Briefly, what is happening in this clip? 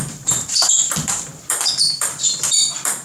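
Table tennis rally.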